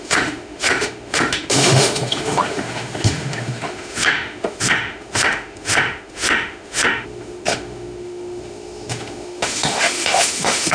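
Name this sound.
knife, frying pan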